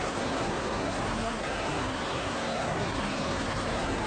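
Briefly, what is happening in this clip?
Steady rushing of a waterfall, an even hiss of falling water.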